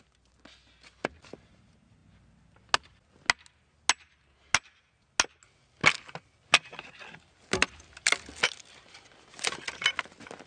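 A hatchet striking into the end grain of a block of wood, about a dozen sharp knocks roughly every half second, splitting a thin flat board off the block. Near the end the strikes come closer together with splintering cracks as the board comes away.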